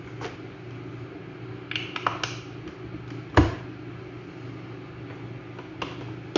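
Plastic clicks and knocks from a capsule coffee machine being handled, with one sharp loud click about three and a half seconds in as its lever is closed. A few lighter knocks follow as a glass cup is set under the spout.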